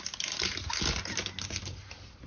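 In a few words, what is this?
card pack wrapper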